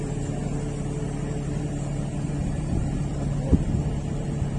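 A machine running steadily with a low hum, with one sharp knock about three and a half seconds in.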